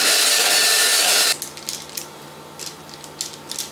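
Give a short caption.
Electric hand mixer running at speed.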